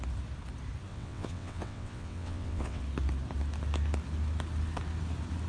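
Rain falling on a wet road and trees, with irregular sharp ticks of single drops close by. A low rumble runs underneath, strongest in the middle.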